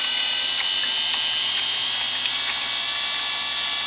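Two DC power window motors with worm gearboxes running fast under PWM drive from an H-bridge motor controller: a steady whir with several high, whining tones.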